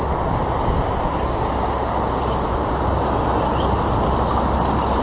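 Steady rushing of a fast river current, with low wind buffeting on the microphone.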